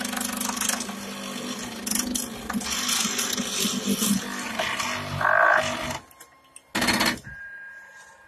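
Wanhao Duplicator i3 3D printer's stepper motors rattling and clicking as the machine moves, with a louder burst about five and a half seconds in; the owner puts the misbehaviour down to the Y-axis endstop. The noise cuts off suddenly just after six seconds, followed by one short loud burst and then a faint steady whine.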